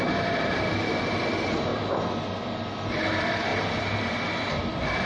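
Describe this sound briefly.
Takisawa TC-4 CNC turning center running under power: a steady mechanical hum.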